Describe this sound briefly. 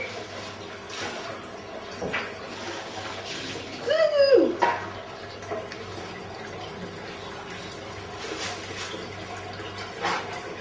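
Aquarium water splashing and bubbling steadily.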